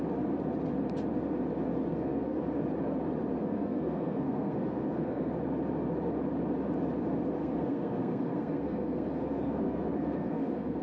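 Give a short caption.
Steady cabin drone of an Airbus A320-214 in cruise flight: the hum of its CFM56 engines mixed with rushing air, loud and unchanging.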